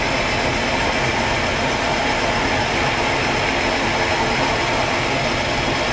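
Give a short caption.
Sawmill running steadily as its blade saws through a dense acacia wood log.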